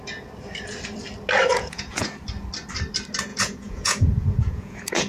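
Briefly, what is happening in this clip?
Stick (arc) welding on steel: a scattering of sharp clicks and taps as the electrode is struck against the work.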